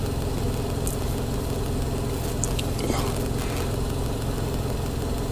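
Steady low rumble, with a few faint clicks about a second and three seconds in.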